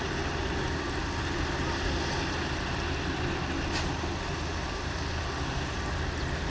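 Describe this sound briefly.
Diesel engines of truck cranes and an earth compactor running together in a steady low drone.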